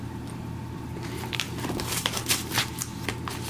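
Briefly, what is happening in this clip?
Padded paper mailer envelopes being handled.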